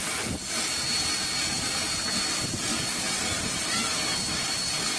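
Steam locomotive standing in steam, hissing steadily with a thin, constant high whine running through it.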